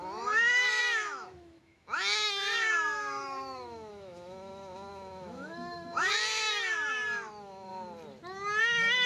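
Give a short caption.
Two cats in a territorial standoff, yowling at each other.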